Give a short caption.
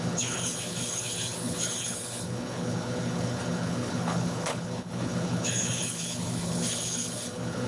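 Table saw running, its blade cutting through board panels.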